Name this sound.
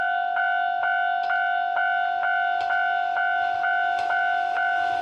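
train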